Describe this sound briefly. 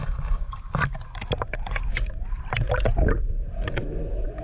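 Water gurgling and sloshing with a steady low rumble, typical of a microphone working underwater.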